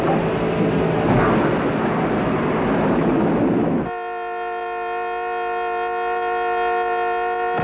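A car driving fast, engine and tyre noise, for about four and a half seconds. The road noise then cuts off suddenly and a steady, held chord of several tones sounds to the end.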